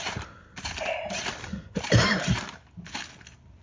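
Remote-control toy fighting robot whirring as its motor swings its arms through a punch, with a sharp clack about two seconds in before it goes quiet.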